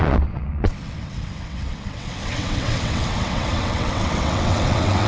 Soundscapes > Urban
A bus passing the recorder in a roundabout. The sound of the bus tires and engine can be heard with rain sound. Some distortion at the beginnig of the recording. Recorded on a Samsung Galaxy A54 5G. The recording was made during a windy and rainy afternoon in Tampere.
bus, passing, rain